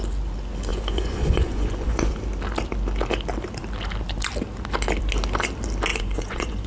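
A person chewing a mouthful of sushi roll: irregular soft mouth clicks and crunches, several a second, beginning about half a second in.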